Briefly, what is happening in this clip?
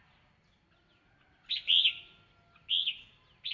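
Red-whiskered bulbuls calling.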